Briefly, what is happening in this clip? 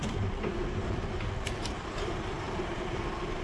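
Bicycle riding along an asphalt street, heard through a GoPro: a steady rumble of tyres and wind on the microphone with a constant hum, broken by scattered sharp clicks and rattles.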